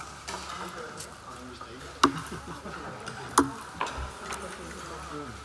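Eating sounds close to the microphone: a few sharp clicks, the two loudest about a second and a half apart, over the chatter of diners.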